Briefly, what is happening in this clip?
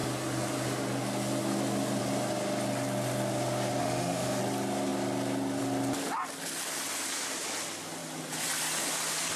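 Jet boat passing close at a slow plowing speed, partly off plane, its engine running as a steady pitched drone.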